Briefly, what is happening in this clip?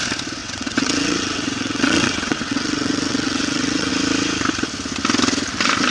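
Quad (ATV) engine running while driving off-road.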